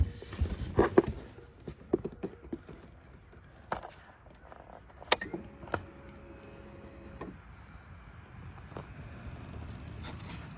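Honda ATV ignition key turned with a sharp click, followed by a steady electric hum for about two seconds that cuts off suddenly as the ignition comes on. Before that come scattered knocks and clicks of handling around the dash.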